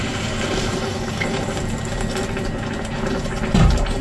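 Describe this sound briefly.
Metal spatula stirring a wok of meat and sauce, clinking and scraping against the stainless steel pan with many irregular knocks.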